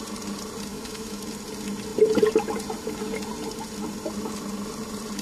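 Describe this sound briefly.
Scuba diver breathing through a regulator underwater over a steady low hum.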